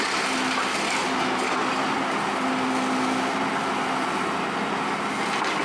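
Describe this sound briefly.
Volvo EC 700B HR demolition excavator running under load while its MBI CR 80R hydraulic concrete shear crushes hard, heavily steel-reinforced concrete. Repeated cracks and crunches of breaking concrete sound over the machine's steady running and a humming note that comes and goes.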